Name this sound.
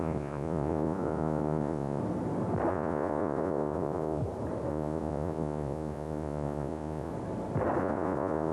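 cannon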